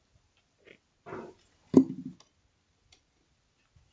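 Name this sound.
knock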